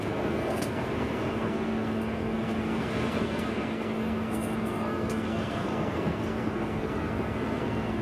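Running noise inside a JR East 205 series electric commuter train in motion: a steady rumble of wheels on the rails with a steady low hum underneath.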